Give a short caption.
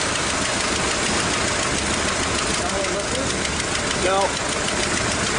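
The 440 cubic-inch V8 of a 1970 Plymouth Superbird running with a steady rumble.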